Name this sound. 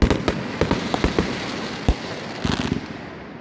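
fireworks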